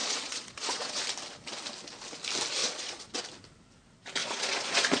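Clear plastic packaging of children's rain suits crinkling and rustling as the packs are handled and put down, with a brief pause a little past the middle.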